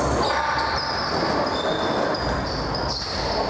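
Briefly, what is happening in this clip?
Box lacrosse play echoing in an arena: shoes squeaking on the floor, sticks and ball knocking, and players calling out.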